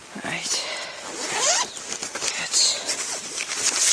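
A zipper pulled close to the microphone, a quick run of rasping scrapes mixed with rustling as things are handled.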